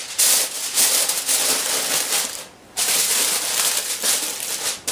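Sheet of aluminium foil crinkling and crackling as it is pressed and crimped around the rim of a roasting pan, with a brief pause about two and a half seconds in.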